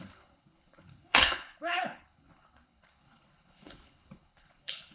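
Oyster shells clacking sharply against a plate as they are handled, the loudest clack about one and a half seconds in, followed by a short hum and a quick slurp as an oyster is eaten from its half shell near the end.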